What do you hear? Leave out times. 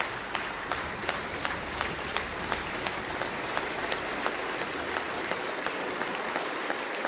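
A large roomful of people applauding steadily, with single sharp claps standing out above the mass of clapping.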